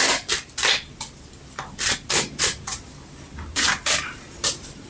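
Tarot deck being shuffled from hand to hand: a dozen or so quick, irregular, soft swishes and slaps of cards.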